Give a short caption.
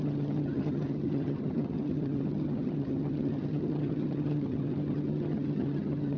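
Cabin noise of a Boeing 777 on its take-off roll: a loud, steady rumble of the engines at take-off power and the aircraft running down the runway, heard from a window seat by the wing.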